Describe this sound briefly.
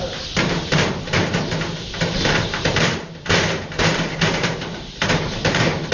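Metal cage bars banging and rattling as a lion pushes and strikes at them with its paws.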